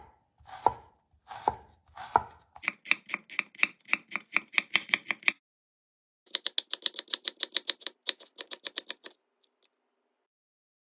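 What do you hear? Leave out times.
Large knife slicing shallots on a wooden cutting board: six slow, separate chops.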